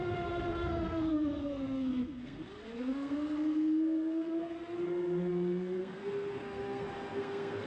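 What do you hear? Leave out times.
Traxxas Spartan RC speedboat's brushless electric motor and drivetrain whining loudly, heard from on board with water rushing against the hull.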